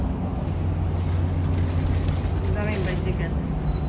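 Steady low rumble, with a brief voice about three seconds in.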